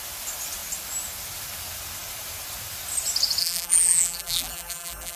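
Steady rushing of a small waterfall pouring onto rock. A few high bird chirps sound over it for a moment a little past the middle; the loudest is a short falling call.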